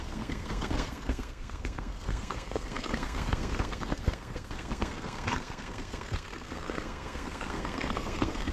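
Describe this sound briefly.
Mountain bike descending a rocky forest trail: tyres rolling and crunching over loose stones, the bike rattling over the bumps, with heavy wind rumble on the microphone.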